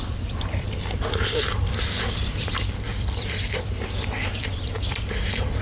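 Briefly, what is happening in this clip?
Close-up chewing and crunching of raw vegetables and leaves, with scattered sharp clicks and crackles of plucking and biting. Behind it an insect chirps steadily in a fast, even pulse.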